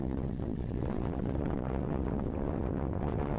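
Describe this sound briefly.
Strong wind buffeting the microphone in an open boat on choppy water, a dense low rumble throughout, with muffled voices in places.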